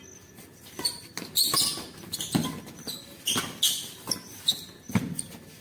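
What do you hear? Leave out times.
Badminton doubles rally on a concrete court: a long string of sharp racket-on-shuttlecock hits with shoe scuffs between them.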